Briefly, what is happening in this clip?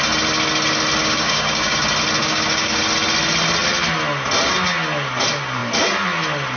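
Honda NSR500 V4 two-stroke race engine running steadily on the stand.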